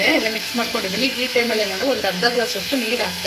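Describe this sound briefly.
A steel spoon stirring and scraping sprouted horse gram in an aluminium pot over a faint frying sizzle.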